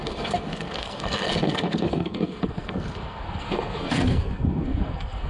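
Hands handling fishing tackle, a large circle hook and leader over a boat's open storage compartment, giving a run of small clicks and knocks, then one louder knock about three and a half seconds in, over a steady low rumble of wind on the microphone.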